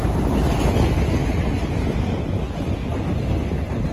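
Loaded autorack freight cars rolling past at about 30 mph: a steady, loud run of steel wheels on the rails with clickety-clack over the joints.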